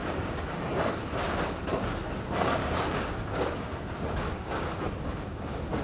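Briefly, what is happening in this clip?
Shalimar Express passenger train running on the rails: a steady rumble with irregularly spaced clacks of the wheels over rail joints.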